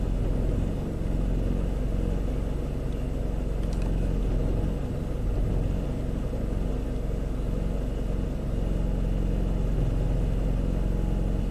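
2008 Pontiac G5's 2.2-litre Ecotec four-cylinder idling with a steady low drone that swells and sags slightly, heard from the cabin. Cylinder 4 is misfiring intermittently (a 'fishbite' misfire); the mechanic wonders whether a bad spot on a rotating exhaust valve and its seat is the cause.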